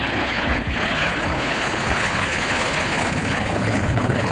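Steady jet noise from a Tupolev Tu-160 bomber's afterburning engines as it climbs away on takeoff.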